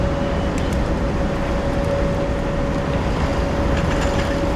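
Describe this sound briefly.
Steady rumble of a works-railway train running, with a constant thin whine over it.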